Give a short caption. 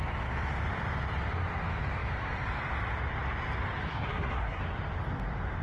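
Diesel freight locomotive leading an intermodal container train on the approach, a steady low rumble of engine and rolling wheels.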